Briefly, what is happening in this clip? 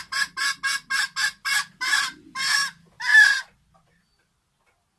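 Red junglefowl hen cackling: a rising note.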